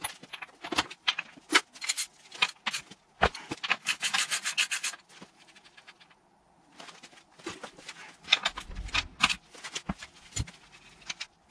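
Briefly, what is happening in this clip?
Hand tools working on a Nissan RB25 R30A gearbox casing during teardown: scattered metal clinks, knocks and scrapes.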